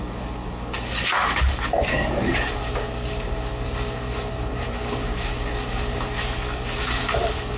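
A bulldog nosing at a bucket of grout rinse water, with a few sharp noises about a second in. After that, a damp grout sponge rubs in circles over a tiled backsplash, wiping off the grout haze.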